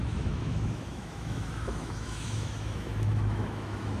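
Steady low engine rumble in city background noise, with a faint hiss passing through about halfway.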